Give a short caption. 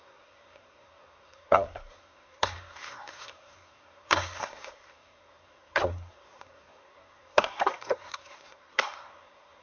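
Gränsfors hatchet splitting firewood into kindling on a chopping stump.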